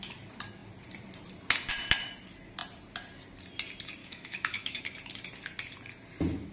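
Steel spoon stirring thick curd-and-spice marinade in a glass bowl, scraping and clinking against the glass, with a cluster of louder clinks about two seconds in. A dull thump near the end.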